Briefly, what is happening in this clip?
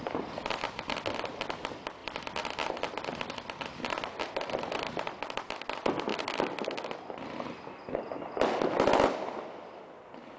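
Neighbourhood fireworks going off.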